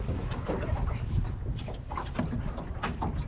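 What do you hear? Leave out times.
Wind buffeting the microphone and water moving around a small flat-bottom boat on open water, a steady low rumble with a few short knocks.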